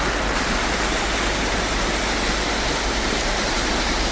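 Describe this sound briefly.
Shallow river water rushing and splashing over stony riffles, a steady even rush with no breaks.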